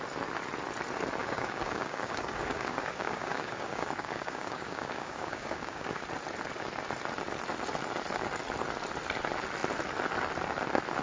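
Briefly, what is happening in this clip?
Heavy rain falling steadily: a dense, even hiss of drops striking surfaces, with faint individual drop ticks through it.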